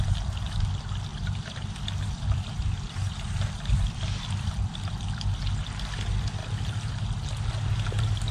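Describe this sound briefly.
Wind buffeting a small action camera's microphone: an uneven, rumbling rush that rises and falls, over a faint outdoor hiss.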